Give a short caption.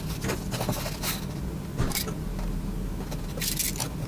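Cardboard panels being handled, folded and slid against each other and the cutting mat: irregular rubbing and scraping with scattered clicks and taps.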